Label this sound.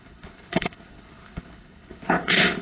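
drawing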